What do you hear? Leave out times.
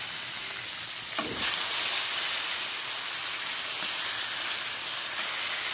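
Marinated climbing perch (koi fish) sizzling in hot mustard oil in a kadai.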